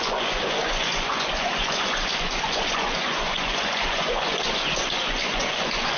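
Steady rain hiss with many scattered single drips and drops.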